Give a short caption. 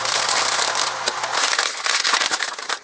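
Newspaper packing paper crumpling and rustling continuously as it is pulled off diecast toy trains.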